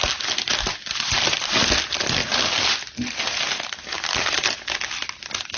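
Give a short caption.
Clear plastic bags of diamond painting drills crinkling as they are handled and sorted by hand.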